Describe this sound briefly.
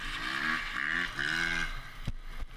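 Many two-wheeled dirt bike engines revving together at a mass start.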